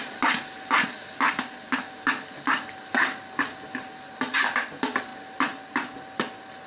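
Sliced onions frying in hot oil in a nonstick pan, with sharp, irregular pops and crackles, two or three a second.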